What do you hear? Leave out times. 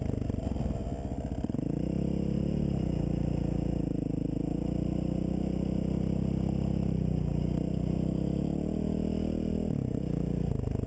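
KTM 450 EXC four-stroke single-cylinder dirt bike engine, heard close up under load, its revs rising and dropping again and again as the throttle opens and closes.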